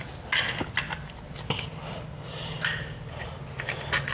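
Small plastic toy trucks being handled: a few faint, sharp clicks and taps at irregular moments, the clearest about half a second and nearly three seconds in.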